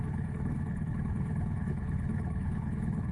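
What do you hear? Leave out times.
Motorcycle engine idling steadily at a constant pitch, with a low rumble underneath.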